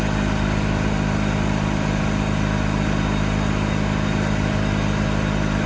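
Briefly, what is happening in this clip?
Ligier Ambra microcar's Lombardini two-cylinder diesel, heard loud from inside the cabin.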